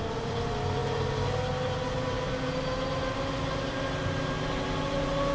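Tractor engine and PTO driveline turning a Krone Comprima CF155 round baler, heard inside the cab: a steady hum with a whine that rises slowly in pitch for about five seconds and then holds, as the PTO comes up to its working speed of about 540 rpm.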